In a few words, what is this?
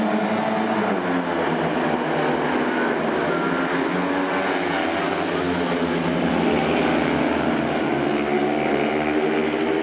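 speedway motorcycle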